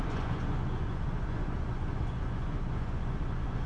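Semi-truck diesel engine idling steadily, a loud low rumble heard from inside the cab.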